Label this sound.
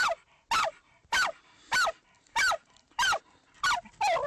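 dog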